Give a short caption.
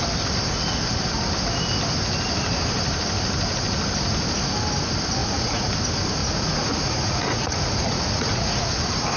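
Steady high-pitched chorus of insects.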